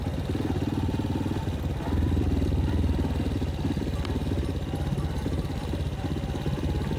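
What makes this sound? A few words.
motorcycle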